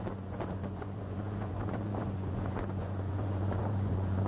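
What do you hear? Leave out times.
Yamaha DY48H boat's Volvo Penta D9-575 six-cylinder diesel inboard running steadily at planing speed, a constant low hum under loud rushing water and spray slapping the hull, with wind buffeting the microphone.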